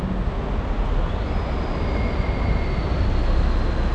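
Steady urban street noise, a low rumble of traffic, with a faint high tone that slowly falls in pitch through the second half.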